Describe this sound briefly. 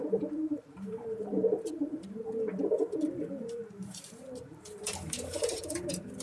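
Pet pigeons cooing: repeated low, throaty coo phrases that overlap one another.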